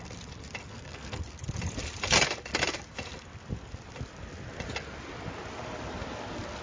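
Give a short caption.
Riding noise from a camera mounted on a moving bicycle: steady wind and tyre rumble on the paved path, with sharp rattles and knocks several times as the bike goes over bumps.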